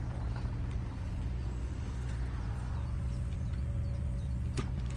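Mini excavator's diesel engine running steadily as the machine slews and tracks, with a few light knocks about four and a half seconds in.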